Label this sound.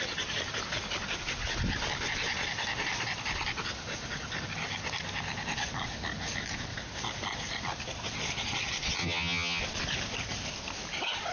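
dog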